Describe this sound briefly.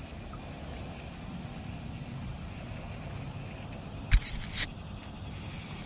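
Steady high-pitched chorus of insects, with a low background rumble.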